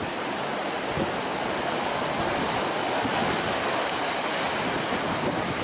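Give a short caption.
Hurricane-driven surf breaking on the beach, with strong wind buffeting the microphone; a steady, unbroken wash of noise.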